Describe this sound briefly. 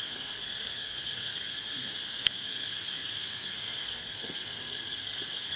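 Steady insect chorus.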